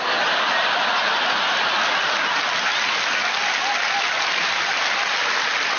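Theatre audience applauding, starting suddenly and holding steady, easing off a little near the end. A single short high tone rises and falls through the clapping about five and a half seconds in.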